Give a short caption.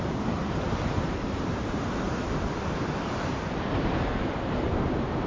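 Sea waves breaking and washing onto the shore in a steady rush, with wind buffeting the microphone.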